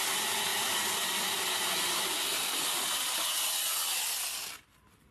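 Makita angle grinder fitted with a chain saw attachment, its chain cutting through a log with a steady high-pitched whine and hiss. It grows a little louder about three seconds in and cuts off suddenly near the end.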